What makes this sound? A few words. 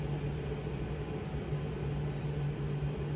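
aircraft engine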